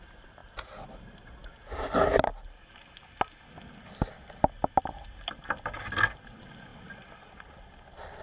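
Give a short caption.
Underwater sound on a wreck dive.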